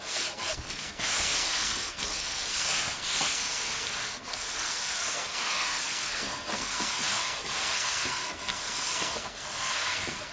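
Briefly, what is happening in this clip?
A cloth rubbing olive oil into a solid oak countertop.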